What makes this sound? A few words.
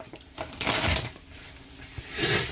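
tissue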